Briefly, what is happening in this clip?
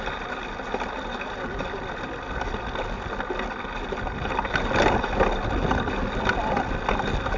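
A cyclocross bike riding over grass and dirt, heard from a camera fixed to its seat stay: steady rolling and drivetrain noise with wind on the microphone, and sharp knocks and rattles from bumps.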